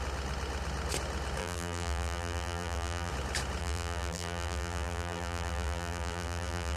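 Vehicle engine idling steadily with a low hum. Two sharp clicks come about a second and a half and about three and a half seconds in.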